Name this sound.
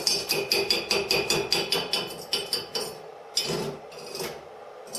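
arc welder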